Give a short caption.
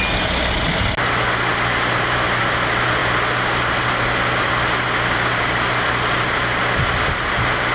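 Fire engine running steadily at idle, a low rumbling hum.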